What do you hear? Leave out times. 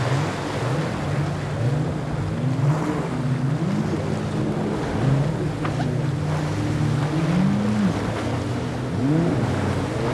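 Boat engines running as the boats cross rough inlet waves, their pitch rising and falling, over the wash and splash of the sea.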